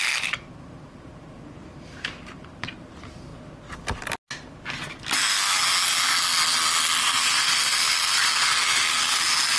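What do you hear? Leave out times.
Magnetic fishing game toy running: its small motor and plastic gears turn the fish pond with a steady rattling whir.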